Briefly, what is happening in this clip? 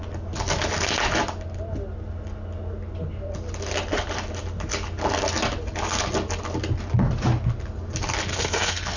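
Paper trading cards rustling and sliding as a stack is flipped through by hand, in repeated bursts with a few sharp taps along the way.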